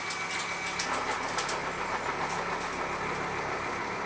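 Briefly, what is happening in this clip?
Seco 335.25 disc milling cutter with indexable inserts cutting a slot in a steel block on a CNC milling machine.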